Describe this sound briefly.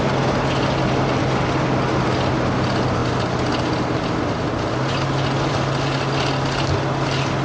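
Motorhome driving on a highway, heard from inside: a steady engine hum over constant road and tyre noise.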